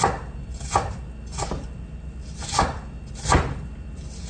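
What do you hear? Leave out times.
Large kitchen knife chopping onion on a wooden cutting board.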